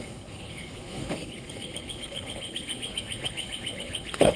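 A bird trilling: a fast, even run of short high chirps, about ten a second, lasting a little over two seconds from about two seconds in. Just before the end a single dull thump is the loudest sound.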